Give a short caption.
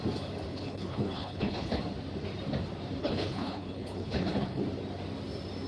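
Single-car diesel railcar running along the line, heard from inside the front cab: a steady engine drone with irregular clicks and knocks from the wheels on the rail joints.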